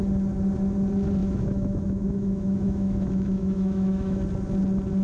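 Multirotor drone's motors and propellers humming steadily at one pitch, heard loud from the camera mounted on the drone, with a low rumble underneath.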